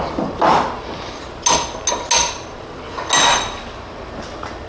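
Four sharp metallic clinks, each ringing briefly, from metal parts knocking together while a hydraulic cylinder clamped in a vise is handled and taped.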